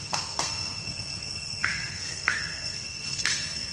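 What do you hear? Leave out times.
Insects droning steadily at two high pitches, with a low rumble underneath.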